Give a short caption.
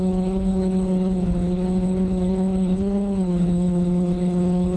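Four DJI 920KV brushless motors and propellers of a Reptile Aphid 450 quadcopter running in flight, heard from its onboard camera: a loud, steady buzzing hum whose pitch dips and rises with throttle changes.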